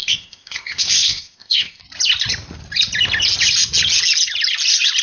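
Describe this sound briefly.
Budgerigars chattering and warbling in quick, scratchy spells with short pauses between.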